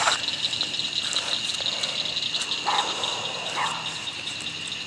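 Night-time chorus outdoors: a steady, high, finely pulsing trill of insects such as crickets, with short lower calls every second or so.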